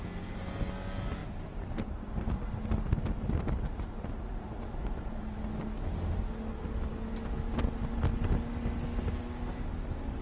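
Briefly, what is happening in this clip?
BMW E30 race car's engine heard from inside the cabin, running hard at high revs.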